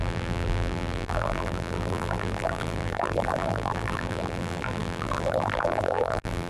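River water splashing and sloshing in irregular bursts, loudest about three seconds in and again near the end.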